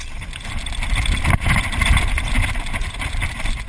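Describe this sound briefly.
Mountain bike descending a dirt trail at speed: wind buffeting the microphone over a rumble of tyres on dirt, with frequent knocks and rattles as the bike hits bumps.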